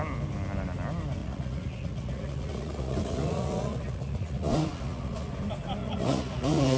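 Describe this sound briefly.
Vehicle engines running at a dirt racetrack, with a steady low hum throughout.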